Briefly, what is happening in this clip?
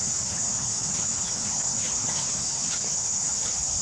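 Steel spade blade chopping and scraping into dry, stony soil among dead leaves, with a few short sharp strikes scattered through. Under it runs a steady high-pitched drone of insects.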